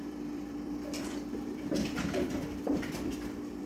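Cats moving about on top of wooden kitchen cabinets: a few thumps and knocks of paws on the wood, a cluster about two seconds in and a sharper knock near three seconds.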